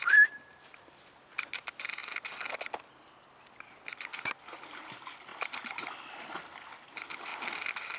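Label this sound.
footsteps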